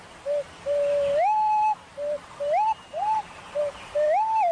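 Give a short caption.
Punai walik jawa, a green pigeon, calling.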